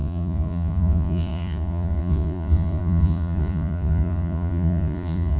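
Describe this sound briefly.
Freight train's gondola cars rolling past on the rails, a steady low rumble with a faint steady hum and a few light ticks, heard from inside a car.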